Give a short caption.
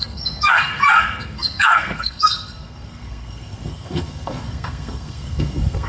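XL American Bully puppies barking with short, high yips in bursts.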